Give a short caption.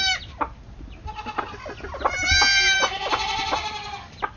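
Goats bleating repeatedly.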